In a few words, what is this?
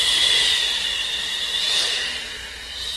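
exhale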